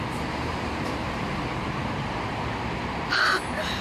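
Steady street ambience with a low traffic hum. About three seconds in, a single loud, harsh call cuts through, followed by a fainter short one.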